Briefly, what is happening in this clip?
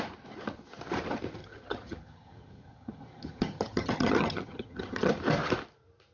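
A taped cardboard shipping box being torn open by hand: tape and cardboard flaps ripping and crinkling in irregular bursts.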